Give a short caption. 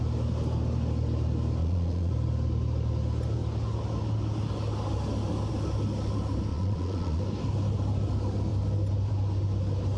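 Cessna 182's piston engine and propeller droning inside the cabin with wind noise, on final approach to landing.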